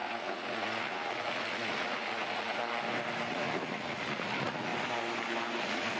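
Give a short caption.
Sikorsky S-76 helicopter with twin turbines and rotor running, getting louder as it lifts off the ground.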